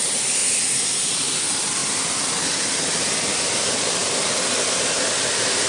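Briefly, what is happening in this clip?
Steam locomotive hissing loudly with escaping steam.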